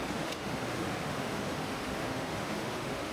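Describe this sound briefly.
Steady, even noise of a fish-processing line running aboard a commercial fishing boat: conveyor machinery and water, with a thin high whine running through it.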